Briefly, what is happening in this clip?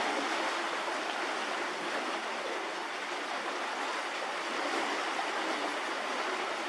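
Steady, even rushing noise of running water, with no breaks.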